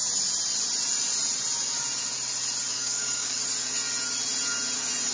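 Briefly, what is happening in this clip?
Band sawmill running with a steady machine hum and a high hiss.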